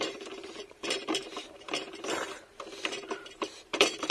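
Metal forks clinking and scraping against a steel plate of noodles as they are twirled and scooped, with a few sharp clinks about four seconds in. The noodles are slurped and chewed between the clinks.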